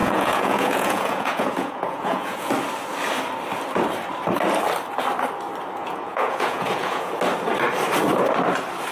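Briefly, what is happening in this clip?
A cardboard shipping carton being opened and handled.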